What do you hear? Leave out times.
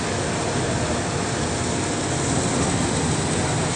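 Steady mechanical drone with hiss from offshore platform and crane machinery, even and unbroken.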